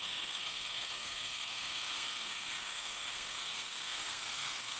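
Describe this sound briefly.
Plasma cutting torch on a profile cutting machine, a loud steady hiss of air and arc.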